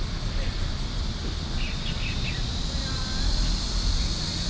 瑞發公園, Bade Dist., Taoyuan City - Hot weather
traffic sound, in the Park, sound of birds, Cicada cry